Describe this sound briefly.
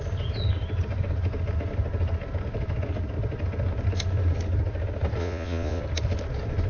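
Mountain bike rolling along a dirt trail: a steady low rumble of knobbly tyres on the track and wind on the handlebar-mounted camera, with occasional sharp clicks and rattles.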